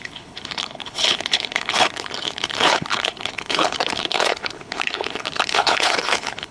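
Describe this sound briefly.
Foil trading-card pack crinkling and tearing as it is worked open by hand.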